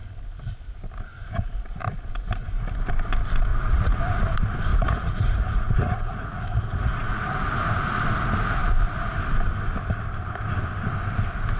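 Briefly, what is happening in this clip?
Wind rushing over a helmet-mounted camera during a telemark ski descent, mixed with the skis hissing through powder snow.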